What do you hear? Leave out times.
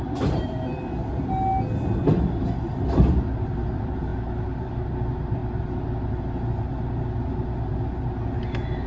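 JR West 207 series electric train standing before departure, its onboard equipment giving a steady low hum.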